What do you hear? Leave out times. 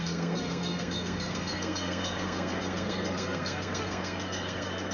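Diesel locomotive engine running with a steady low drone.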